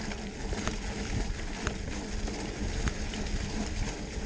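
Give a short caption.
Mountain bike rolling fast over a leaf-covered dirt trail.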